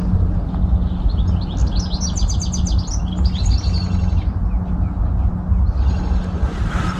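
Small woodland songbirds singing: several short phrases of fast, high, trilled notes, over a low steady hum.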